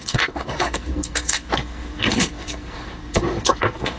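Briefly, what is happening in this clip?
Small metal RC crawler parts clicking and clinking as a leaf spring mount is fitted to a metal chassis rail and screwed on with a hand screwdriver: scattered sharp taps and knocks.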